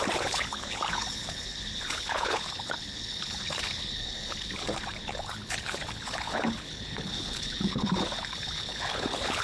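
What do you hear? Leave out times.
Hands sloshing and splashing in shallow muddy water, groping for fish, in irregular bursts. Behind it a steady high-pitched animal chorus.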